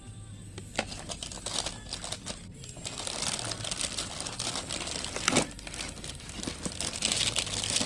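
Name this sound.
plastic bag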